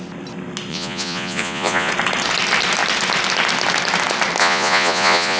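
Audience clapping, building up about one and a half seconds in and dying away near the end.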